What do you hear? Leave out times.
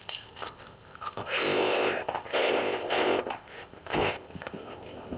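Close-miked mouth sounds of eating spicy-sauced octopus: repeated wet, crunchy bites and chewing.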